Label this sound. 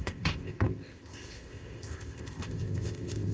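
marker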